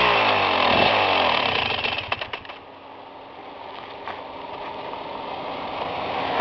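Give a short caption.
KTM 250 two-stroke enduro motorcycle engine revving hard and repeatedly, its pitch sweeping up and down as the rear wheel spins in the dirt.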